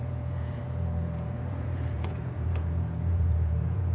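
A low, steady rumble that swells and eases, with a faint constant hum underneath and a couple of faint clicks about two and a half seconds in.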